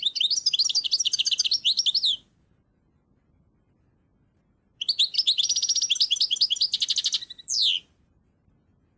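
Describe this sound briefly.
A small finch singing.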